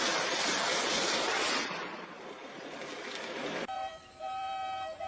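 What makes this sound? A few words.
elephant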